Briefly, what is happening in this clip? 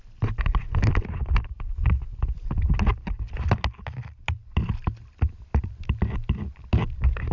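Water sloshing and splashing around a camera housing at the waterline, with many irregular knocks and clicks.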